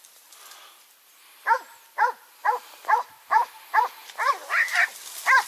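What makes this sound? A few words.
dog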